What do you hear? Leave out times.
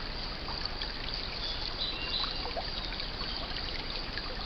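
Shallow woodland stream trickling steadily over stones, with a few faint high chirps now and then.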